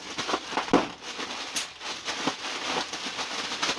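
Packaging being handled around a cardboard shipping box: crackling, crinkling rustles and small clicks, with one sharp knock about a second in.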